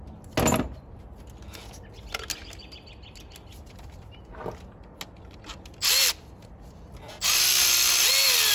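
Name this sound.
electric ratchet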